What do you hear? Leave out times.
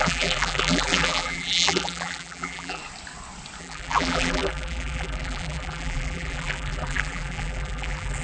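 Shallow stream water running steadily.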